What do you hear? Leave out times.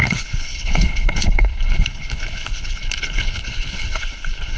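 Mountain bike ridden along a muddy woodland trail: tyres rolling through mud and leaf litter, with a steady rumble of wind on the camera microphone. Frequent sharp knocks and rattles from the bike as it hits bumps.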